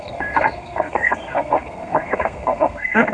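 Domestic ducks quacking: a steady run of short quacks, three or four a second.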